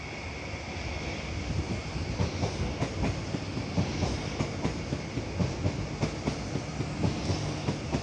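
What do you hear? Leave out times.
Rodalies electric commuter train, a Renfe Civia unit, passing close below.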